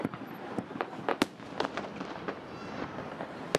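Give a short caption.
Aerial firework shells bursting over the sea, many sharp booms at irregular intervals, with a crowd murmuring underneath.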